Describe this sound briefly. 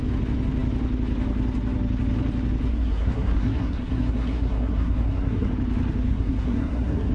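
Motorcycle engine running loud and steady at a constant pitch, with a heavy low rumble underneath.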